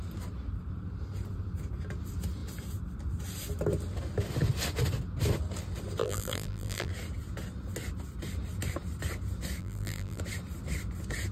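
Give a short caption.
Scraping and rubbing with light knocks as a hand handles a PVC discharge pipe and the sump pit lid.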